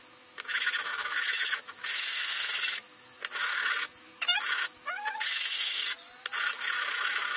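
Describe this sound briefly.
A small CNC-cut wooden piece rubbed by hand on a sheet of sandpaper.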